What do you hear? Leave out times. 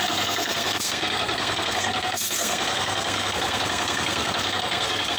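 Small plastic bottle-making machinery running: an extruder and blow-moulding press give a steady, dense mechanical clatter with a few sharp clicks.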